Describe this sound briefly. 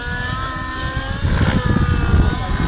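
Radio-controlled helicopter in 3D aerobatic flight, its engine and rotor whine swooping up and down in pitch over and over, with a heavy low rumble underneath.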